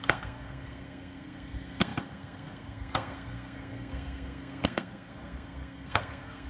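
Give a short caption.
Aerial fireworks shells bursting.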